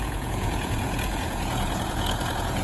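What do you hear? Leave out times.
Belarus tractor's diesel engine running steadily under load while driving a PTO-powered small square baler, with the baler's mechanism clattering along.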